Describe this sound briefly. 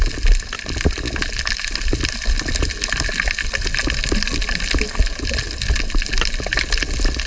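Underwater ambience heard through an action camera's housing: a continuous muffled rush and gurgle of moving water with a low rumble, dotted with many small clicks and crackles.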